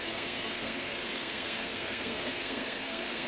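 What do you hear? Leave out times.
Lego Technic conveyor running: small electric motors whir steadily through plastic worm gears, with a constant hiss over the top.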